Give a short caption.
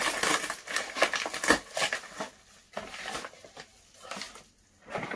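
Paper mailer envelope being torn open and rustled by hands digging inside it: irregular bursts of crinkling and tearing with short pauses between them.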